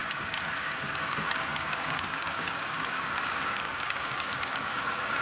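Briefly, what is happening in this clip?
Model railway freight cars rolling past on the track, their small metal wheels clicking many times over rail joints above a steady running hum.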